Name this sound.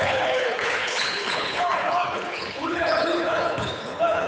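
basketball game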